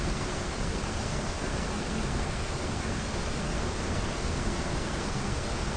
Kiekebuscher Spreewehr, Cottbus - river Spree weir noise and rythmic pattern
weir noise at the river Spree, the construction and water flow create a rythmic pattern
(Sony PCM D50, Primo EM172)
Cottbus - Chóśebuz, Brandenburg, Deutschland, 24 August 2019